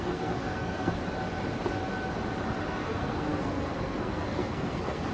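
A moving escalator runs with a steady rumble inside a busy station hall. A faint steady whine fades out about halfway through.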